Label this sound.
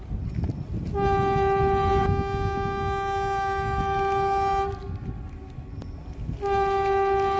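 train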